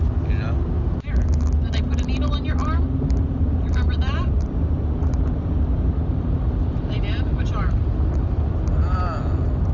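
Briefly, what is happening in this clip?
Steady road and engine rumble inside a moving car's cabin.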